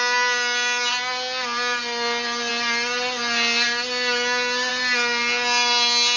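Small corded handheld power tool running steadily with a high whine as it cuts into a plastic battery case, the pitch dipping slightly now and then as the cut loads it. It eases off near the end.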